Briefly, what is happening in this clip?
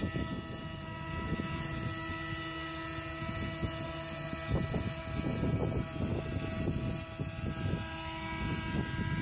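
TSA Infusion 600N nitro model helicopter flying.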